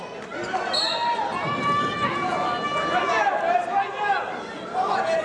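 Several spectators' voices talking and calling out over one another in a gymnasium, with no clear words.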